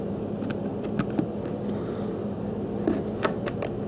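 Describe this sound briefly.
Scattered light clicks and taps of fingers handling a cast-brass HO-scale model steam locomotive on its track.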